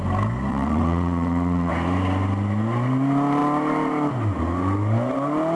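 Rock crawler buggy's engine revving as it climbs a boulder ledge: the revs rise over several seconds, drop sharply about four and a half seconds in, then rise again.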